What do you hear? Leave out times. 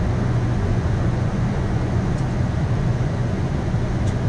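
Steady low rumble of a Boeing 787-9's flight deck in flight on approach.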